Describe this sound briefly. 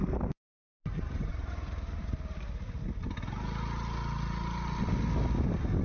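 Wind buffeting the microphone on a moving motorcycle or scooter, with the engine's low rumble underneath.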